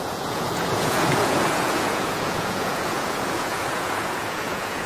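Ocean waves surging and breaking: a steady rushing wash that swells during the first couple of seconds and then holds.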